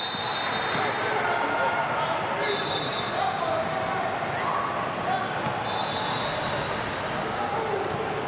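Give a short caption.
Basketball dribbling and sneakers squeaking on a gym's hardwood court during a game, over spectators' chatter in an echoing hall. Short high squeaks come now and then.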